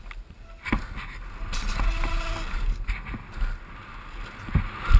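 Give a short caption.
Mountain bike descending a dirt trail, heard from a camera on the rider: a steady rush of wind and tyre noise with constant rattling and knocks from the bike over bumps, and several sharp thumps from harder hits.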